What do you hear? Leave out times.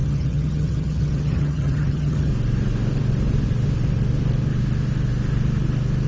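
Motorcycle engine running under way, heard from the rider's seat.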